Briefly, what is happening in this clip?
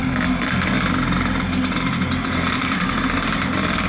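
Enduro dirt bike engine running as the bike is ridden along a dirt trail, with the rush and knocks of the ride on the mounted camera's microphone.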